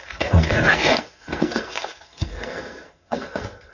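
A man's voice in short, indistinct bursts, muttering with no clear words, in a small cellar room; the loudest burst comes about half a second to a second in, followed by quieter ones.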